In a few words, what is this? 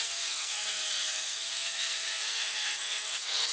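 angle grinder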